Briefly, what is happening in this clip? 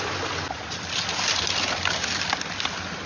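Small forest stream trickling and gurgling steadily.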